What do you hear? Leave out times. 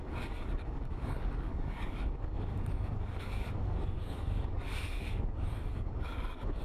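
Wind rushing over the microphone of a motorcycle on the move: a steady, loud rush with a deep rumble underneath.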